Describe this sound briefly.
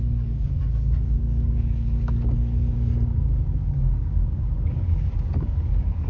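Car engine hum and tyre noise on a wet road, heard from inside the cabin while driving.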